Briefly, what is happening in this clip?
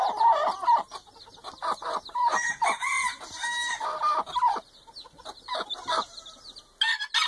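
Chickens calling and clucking.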